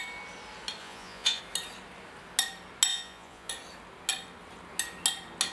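A utensil clinking against a bowl while mixing chopped salmon tartare: about a dozen irregular sharp clinks, roughly two a second, each with a short ring.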